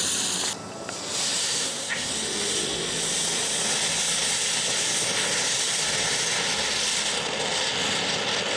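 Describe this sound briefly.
A small ground fountain firework hissing as it sprays sparks.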